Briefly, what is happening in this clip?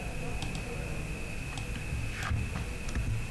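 A few scattered, faint clicks of a computer keyboard and mouse as grading values are entered.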